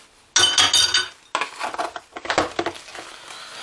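Metal teaspoons clinking against a small drinking glass: a quick run of ringing clinks about half a second in, then a few separate sharp taps.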